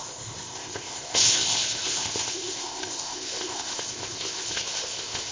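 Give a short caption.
Raw chicken pieces sizzling in hot oil with fried onions and ginger-garlic paste in a steel pot.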